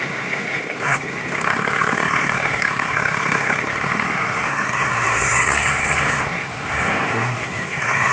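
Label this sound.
diesel engine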